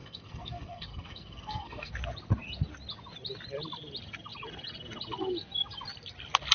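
Small birds chirping outdoors, with many short scattered calls and a high, fast, pulsing trill that comes and goes, plus a few sharp clicks.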